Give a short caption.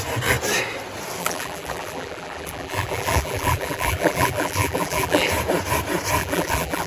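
A small hand saw cutting through a dry, dead branch in quick, even back-and-forth strokes, the blade rasping in the wood.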